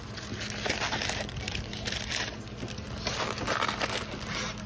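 Clear plastic packaging and a paper sleeve crinkling and rustling as they are handled, in irregular bursts.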